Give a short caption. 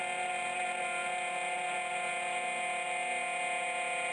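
CNC gantry milling machine's spindle driving an end mill through stainless steel, a steady whine of several high tones over cutting noise.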